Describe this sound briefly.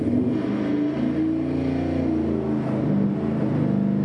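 Carbureted LS 327 cubic-inch V8 crate engine running on an engine dyno, idling steadily around 1000 rpm.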